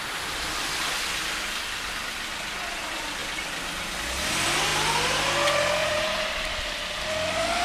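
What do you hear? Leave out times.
A vehicle accelerating.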